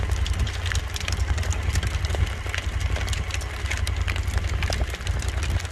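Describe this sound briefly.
Low, steady rumble of a vehicle driving along a rough, snowy dirt track, with scattered knocks and rattles.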